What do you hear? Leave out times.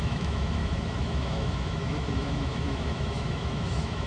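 MCI D4505 motorcoach's diesel engine and drivetrain rumbling steadily as heard from inside the passenger cabin while the coach rolls slowly away.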